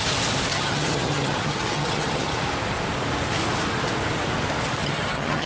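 Steady outdoor background hiss with a few faint clicks; it steps up a little and changes character near the end.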